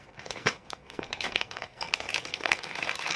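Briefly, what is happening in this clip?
Paper seal strips on an iPhone 12 Pro Max box being torn and peeled off, with crinkling and many small clicks and crackles as the cardboard box is handled.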